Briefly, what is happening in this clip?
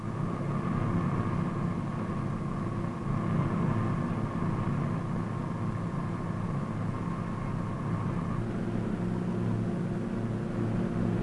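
Flying boat's engines running steadily in flight, a continuous hum heard inside the fuselage.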